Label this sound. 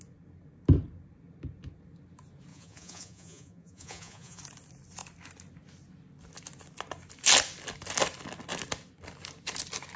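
plastic wrapper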